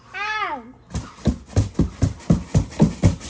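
A cat meows once, a short call that rises and then falls, from inside a closed cardboard box. Then a hand taps on the box's cardboard side in a quick, even rhythm, about four taps a second.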